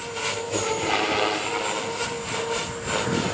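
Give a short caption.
JR Forza 450 radio-controlled model helicopter in flight: a steady rotor and motor whine with a high tone, its pitch sweeping up and down as the helicopter manoeuvres.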